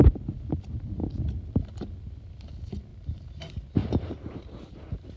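Soft glittery slime squeezed and pressed by hand: wet squelches and small sticky pops and clicks, loudest just at the start and again about four seconds in.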